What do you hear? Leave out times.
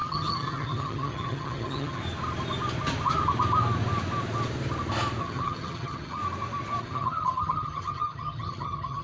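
Zebra doves (perkutut) cooing.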